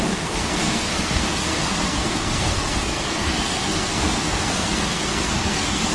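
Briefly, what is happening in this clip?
A waterfall rushing close by: a loud, steady noise of falling water with no let-up.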